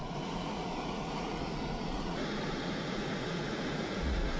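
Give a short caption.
Canister backpacking stove burner lit and burning with a steady hiss.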